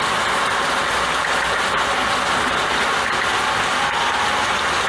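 Steady rain hiss with a few light, scattered drop taps.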